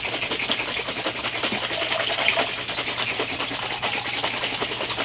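Water being poured from a plastic gallon jug into a plastic shaker cup, a steady splashing stream, its pitch rising slightly as the cup fills.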